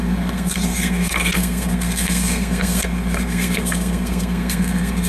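A stack of paper postcards handled and flipped through by hand: scattered light papery clicks and rustles, with two sharper snaps a little under one and a half seconds in. A steady low hum runs underneath.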